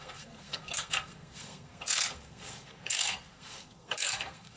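Ratcheting wrench clicking in short bursts, about one return stroke a second, as a bolt is turned on the underside of the frame.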